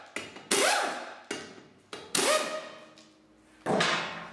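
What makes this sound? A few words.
impact wrench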